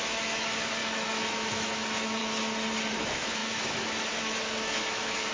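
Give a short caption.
Horizontal hydraulic cardboard baler running: a steady mechanical hum over an even wash of machine noise.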